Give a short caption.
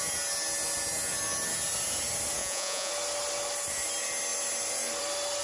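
Angle grinder with a cut-off disc cutting through stainless steel sheet.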